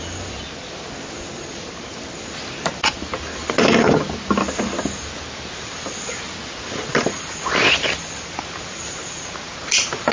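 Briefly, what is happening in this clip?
Thin bamboo sticks knocking and clattering against one another and a wooden plank as a bamboo fish trap is put together by hand, in a few separate bursts.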